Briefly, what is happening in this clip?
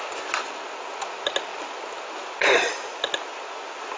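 Computer mouse clicking: a scattered run of light clicks.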